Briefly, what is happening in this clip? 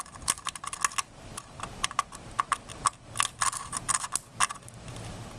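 Crackling and snapping of a low-voltage electrical arc as a wire from a 13.8 V, 23 A power supply, shorted through the board, is scraped over a Dell motherboard's circuitry, burning it. The snaps come in dense, irregular clusters.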